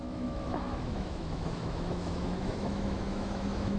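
Jet ski engine running at speed, with a steady engine note under rushing water spray and wind. The pitch dips slightly about a second in and comes back up.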